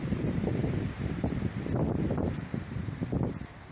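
Wind buffeting a microphone that has been covered by hand, coming in gusts and dying down near the end.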